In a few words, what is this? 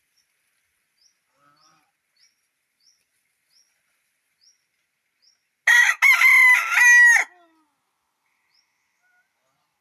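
rooster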